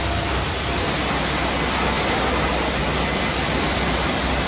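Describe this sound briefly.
High-pressure wand at a self-service car wash spraying soap foam onto a car: a steady hiss of spray with a low hum underneath.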